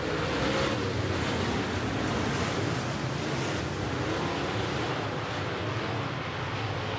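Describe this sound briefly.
A pack of USMTS dirt modified race cars at racing speed, many V8 engines at once, their pitch rising and falling as they power down the straights and lift for the turns. The sound swells and fades as the pack passes.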